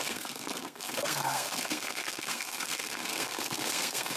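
Clear plastic bag crinkling as it is pulled off a subwoofer by hand: a dense run of small crackles.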